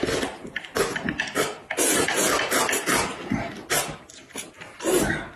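Eating sounds: noodles slurped up off chopsticks and food sucked and scooped from a tipped plate, in irregular wet bursts with chewing between.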